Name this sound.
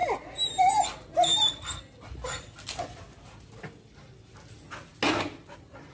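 dog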